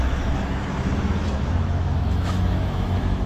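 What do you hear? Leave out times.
City street traffic.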